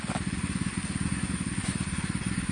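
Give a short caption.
A small engine running steadily in the background, a fast, even low throb, with a couple of faint clicks.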